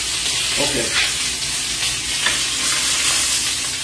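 Steady sizzling hiss of couscous with vegetables and bacon in a frying pan, with a couple of faint clicks.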